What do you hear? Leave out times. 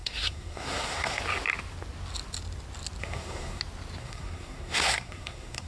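Stones knocking and scraping against each other as they are handled and set in a dry stone wall: several sharp clicks and short crunching scrapes.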